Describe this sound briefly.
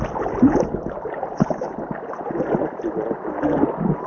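Irregular splashing and sloshing of shallow seawater, as someone wades through it.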